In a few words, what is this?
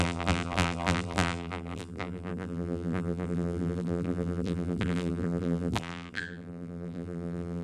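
power hammer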